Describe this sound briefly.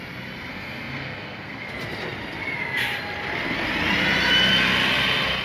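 Mercedes-Benz Citaro city bus driving past.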